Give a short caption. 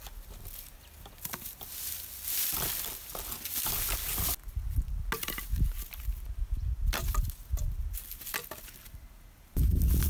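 Axe chopping wood.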